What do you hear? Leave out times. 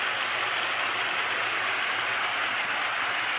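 Walnut peeling machine running with a full drum of walnuts: a steady churning rattle of nuts tumbling against the grated steel drum as water runs in, over a low steady motor hum.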